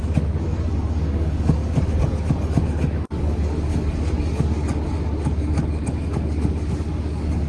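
Chef's knife chopping fresh herbs on a wooden cutting board: a string of quick, light, irregular knocks of the blade on the wood, over a steady low hum. The sound cuts out for an instant a little over two and a half seconds in.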